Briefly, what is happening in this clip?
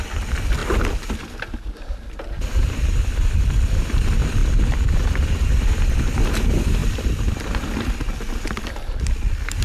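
Mountain bike (a Santa Cruz Hightower on 27.5+ tyres) riding down dirt singletrack: a low rumble of tyres and wind at the handlebar camera, with scattered sharp clicks and rattles from the bike over roots and rocks.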